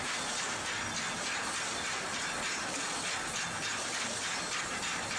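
Chain lift of a wooden boat chute ride clattering steadily as it hauls a boat up the lift hill, with regular clicks over a constant hiss.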